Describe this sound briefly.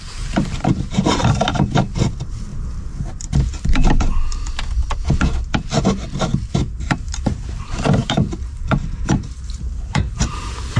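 Irregular plastic clicks, taps and rubbing as fingers pry and wiggle the locking tab of a stiff plastic 8-wire wiring connector to unplug it from the 4x4 module.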